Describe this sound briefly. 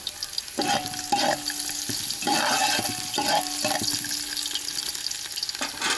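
Chopped garlic sizzling in oil at the bottom of a large metal cooking pot, being lightly fried and not browned.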